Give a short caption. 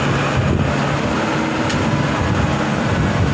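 Diesel engine of a tracked combine harvester running steadily as it crawls along the roadside.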